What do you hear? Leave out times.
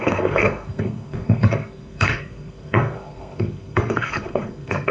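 Metal spoon stirring and mashing fresh yeast in water inside a plastic container.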